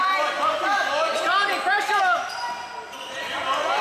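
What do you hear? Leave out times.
Basketball game in a gymnasium: a ball bouncing on the hardwood floor amid players and spectators shouting and calling out, echoing in the large hall.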